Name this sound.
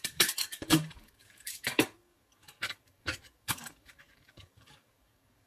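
metal tools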